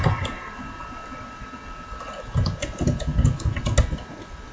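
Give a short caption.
Typing on a computer keyboard.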